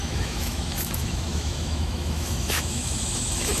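A Rottweiler nosing and pushing at loose soil to bury a bone, with a few faint scuffs, over a steady low rumble.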